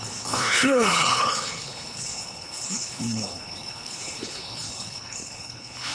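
Woodland ambience with a steady, high insect drone. About half a second in, a short, loud sound falls in pitch, followed by a couple of faint low blips.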